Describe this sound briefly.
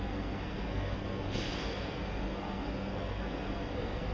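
Washington Metro railcar standing at the platform with its doors open, its equipment giving a steady low hum.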